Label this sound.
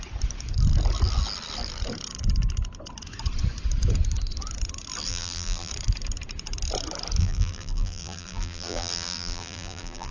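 wind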